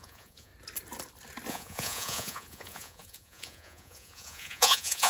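Hands pushing a deer's guts out of its opened body cavity on dry leaf litter: soft, scattered handling and rustling sounds, with two short, sharper crackles about four and a half seconds in.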